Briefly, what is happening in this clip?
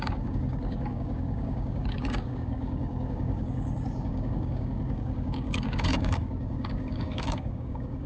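Boat motor running steadily with the boat under way, with sharp clicks and knocks now and then.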